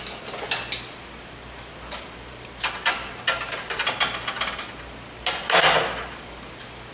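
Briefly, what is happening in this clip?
Pliers clicking and snipping on a bare copper ground wire.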